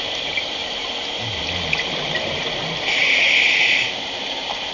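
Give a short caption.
A scuba diver's regulator breathing, heard underwater.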